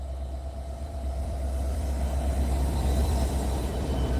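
Euro 4000 diesel-electric locomotive hauling a freight train of hopper wagons passes close by, its engine rumble growing louder about one and a half seconds in, with rising wheel and rail noise as the locomotive goes past and the wagons follow.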